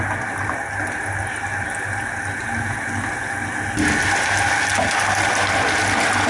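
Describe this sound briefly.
Cornflour-battered red snapper slices deep-frying in hot oil in a frying pan: a steady sizzle of bubbling oil.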